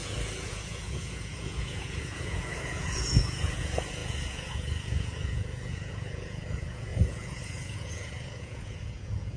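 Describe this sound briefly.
Outdoor forest ambience: a steady low rumble with faint high chirps, and a few sharp taps scattered through it.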